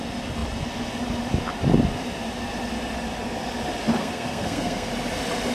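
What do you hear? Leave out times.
Narrow-gauge steam locomotive drawing slowly closer, its steady hum growing louder.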